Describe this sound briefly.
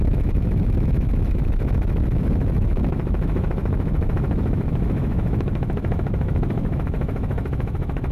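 Helicopter noise recorded aboard in flight: a steady, loud rumble of engine and rotor, with a low hum that fades in and out.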